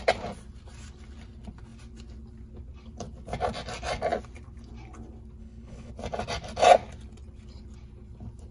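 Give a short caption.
A knife sawing through grilled chicken breast on a cutting board.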